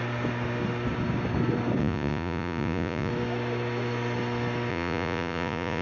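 Steady, even machinery hum, low and droning with a few evenly spaced higher tones above it, with a few faint knocks from metal gear being handled.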